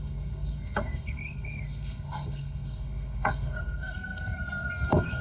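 Chef's knife slicing through fresh mushrooms and knocking on a wooden cutting board: three sharp chops about a second apart and more, the loudest about four and a half seconds in, followed briefly by a soft scrape. Birds chirp faintly behind.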